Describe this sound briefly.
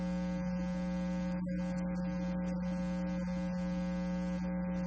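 Steady electrical mains hum with a buzzy tone.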